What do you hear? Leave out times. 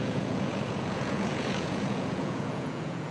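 Junkers Ju 52 three-engined propeller airliner flying low overhead, its piston radial engines droning steadily.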